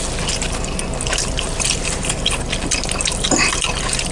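People chewing and eating, with scattered soft, wet mouth clicks and smacks over a low steady hum.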